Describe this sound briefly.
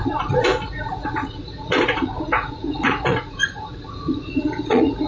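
Irregular sharp knocks and clanks as soil and clods from a JCB 3DX backhoe bucket drop into a steel tractor trolley. A faint low rumble runs underneath.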